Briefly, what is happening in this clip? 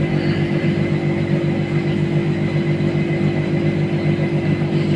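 Steady low electrical hum with a faint hiss and no distinct handling sounds.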